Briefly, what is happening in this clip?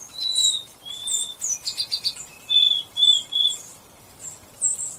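Small songbirds calling.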